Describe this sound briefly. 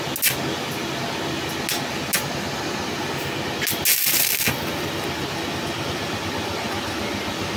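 Stick welding on a metal pipe joint: a few sharp clicks and short crackles as the electrode is struck against the pipe.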